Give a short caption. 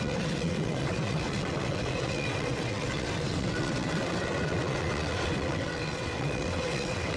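Double-stack intermodal freight cars rolling past on the near track: a steady rumble and clickety-clack of wheels on rail.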